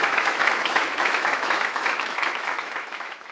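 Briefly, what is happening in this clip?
Audience applause.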